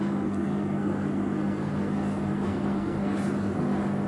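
A steady low mechanical hum with a faint hiss. Near the end a single short metallic clink sounds as a steel ladle touches the aluminium pot.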